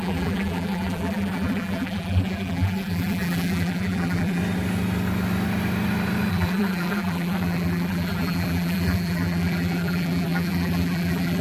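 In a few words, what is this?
diesel train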